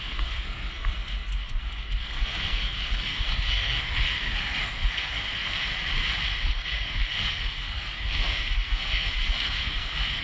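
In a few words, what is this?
wind noise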